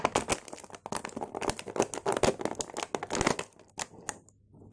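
Clear plastic blister packaging crinkling and crackling as an action figure is worked out of its tray, a dense run of crackles that thins out and stops about four seconds in.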